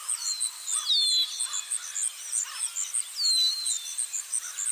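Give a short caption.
Forest ambience: insects trilling in a steady, high pulsing tone.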